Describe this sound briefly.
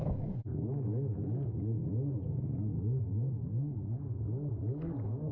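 Water sloshing and wind rushing over a waterproof action camera riding at the water's surface.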